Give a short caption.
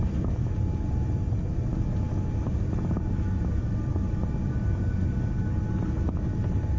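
Steady low rumble inside the cabin of a Boeing 787-10 on final approach: Rolls-Royce Trent 1000 engine and airflow noise, with a faint steady tone running through it.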